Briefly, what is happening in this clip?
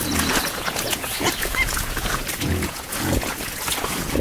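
Wild boar grunting repeatedly while rooting in a mud wallow, a string of short low grunts at irregular intervals.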